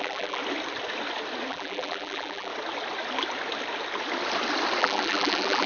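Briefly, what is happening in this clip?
Small shallow stream running and trickling over stones as a steady rushing hiss.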